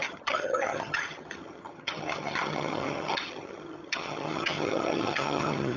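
A quick run of sharp smacks and clacks from a martial arts sparring exchange, about ten hits in six seconds. A steady droning hum builds up underneath in the second half.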